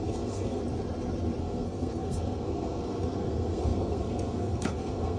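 A steady low rumble of background noise, with a few faint ticks and one sharp click about four and a half seconds in from metal tweezers handling a small paper word label.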